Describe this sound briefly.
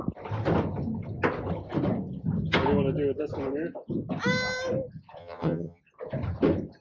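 Indistinct voices talking.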